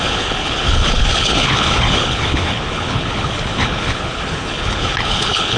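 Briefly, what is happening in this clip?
Choppy surf washing against granite jetty rocks, with wind, broken by a few sharp clicks and taps.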